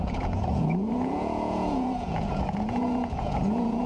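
Land Rover's 4.6-litre V8 engine driven hard off-road, revs climbing and dropping three times in quick succession: about two seconds in, just past three seconds, and near the end.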